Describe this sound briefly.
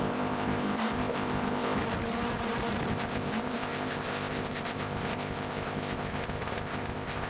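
Hexacopter's electric motors and propellers humming steadily in flight, picked up by the onboard camera, with wind rushing over its microphone.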